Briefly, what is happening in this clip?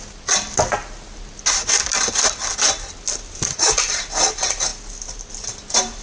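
Hand saw cutting through wooden poles, with runs of rasping back-and-forth strokes, a pause.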